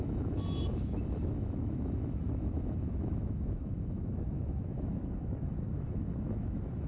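Wind buffeting the microphone over the steady rumble of a moving CNG auto rickshaw, with a short high-pitched beep about half a second in.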